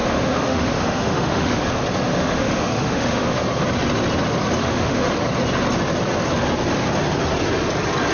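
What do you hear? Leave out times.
Deutz-Fahr Agrolux 80 tractor engine running steadily under load while driving a rotavator through banana-field trash and soil.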